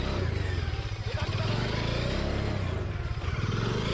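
Motorcycle engine running loud and close, its revs rising and falling.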